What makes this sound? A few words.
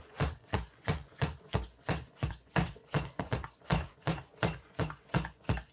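shock pump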